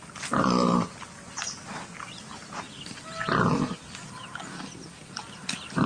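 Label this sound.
wild boar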